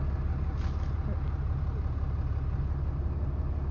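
Truck engine running steadily, a low even rumble, with a couple of light clicks about half a second in.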